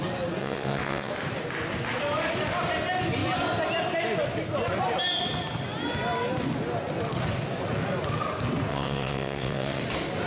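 Children's voices calling and shouting over each other in a sports hall, with a basketball bouncing on the court floor.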